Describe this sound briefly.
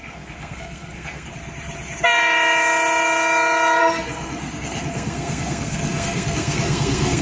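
EMD diesel locomotive hauling an express train, approaching and growing louder.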